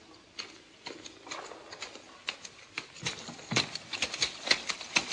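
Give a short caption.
Boots squelching and splashing through wet mud. The steps come as a run of sharp wet smacks that grow quicker and louder as the walker comes closer.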